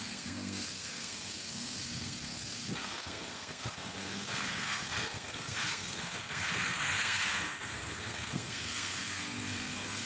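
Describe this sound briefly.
Airbrush hissing as it sprays paint onto a taped-up scale-model bench seat, the hiss swelling and easing in places.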